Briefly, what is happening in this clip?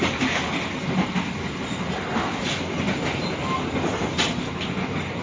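Passenger train of the KA Joglosemarkerto running at speed, heard from inside the carriage: a steady rumble of the wheels on the rails.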